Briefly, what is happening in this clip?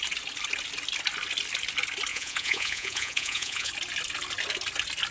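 Water pouring and splashing steadily into a small garden pond, an unbroken hiss of falling water.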